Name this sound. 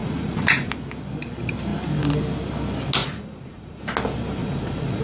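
suction cup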